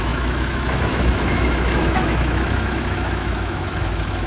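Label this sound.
reversing alarm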